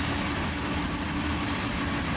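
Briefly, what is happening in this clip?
Mixed freight train of covered hoppers, flatcars and tank cars rolling past: a steady rumble of steel wheels on rail with repeated clacking over rail joints.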